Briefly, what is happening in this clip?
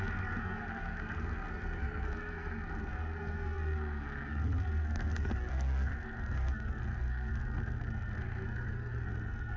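Rotax Max 125cc single-cylinder two-stroke kart engine running hard at racing speed, heard on board. Its pitch rises on the straights and drops when the driver lifts off for corners, over a constant low rumble.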